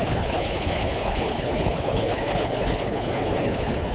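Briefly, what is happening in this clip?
A 9 hp racing kart's engine running hard at racing speed, a loud continuous drone heard from the onboard camera.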